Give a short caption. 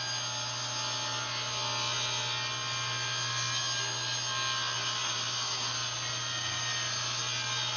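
Table saw ripping a hardwood board lengthwise: the blade cutting steadily through the wood over a constant motor hum as the board is fed along the fence.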